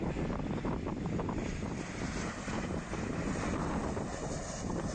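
Airliner engines running, swelling to a peak about four seconds in, heard through heavy wind buffeting on the microphone.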